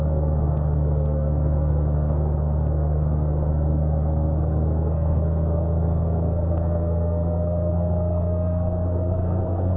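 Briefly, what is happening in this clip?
Touring motorcycle cruising at a steady speed: a constant engine drone under wind and road noise.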